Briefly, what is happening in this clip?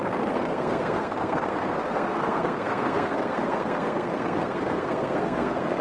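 Steady rush of wind and road noise through the open window of a moving vehicle, buffeting the microphone.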